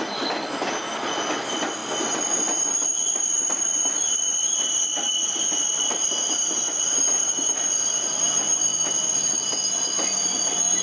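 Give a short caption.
KRL Commuterline electric train (ex-JR East 205 series) passing close by.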